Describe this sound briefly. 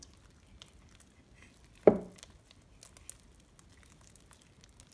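Sticky clear-glue slime being stretched and kneaded by hand, left a little sticky from a light dose of activator.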